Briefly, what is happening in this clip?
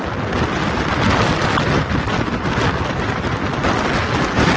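Strong storm wind buffeting the microphone.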